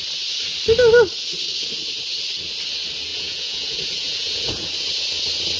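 Steady high-pitched hiss of outdoor background noise, with one short, wavering call about a second in.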